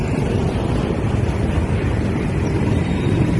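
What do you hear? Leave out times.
Steady street-traffic noise and wind rumble on the microphone while riding through motorbike traffic.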